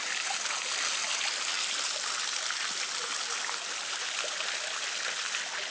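Rain runoff rushing over flooded concrete: a steady hiss of running water that eases a little near the end.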